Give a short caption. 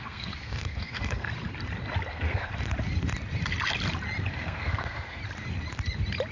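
Stand-up paddleboard paddle strokes: the blade dipping and pulling through calm water with irregular splashes and drips, and scattered sharp clicks and knocks throughout.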